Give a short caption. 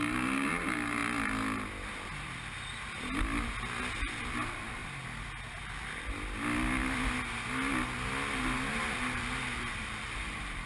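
Motocross bike engine heard close from an on-board camera, revving up and falling back again and again as the throttle is opened and shut off.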